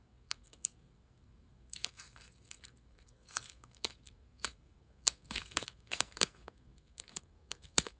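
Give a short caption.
Small plastic bags of diamond-painting drills crinkling and crackling as they are handled, in irregular bursts of sharp crackles with quiet gaps between.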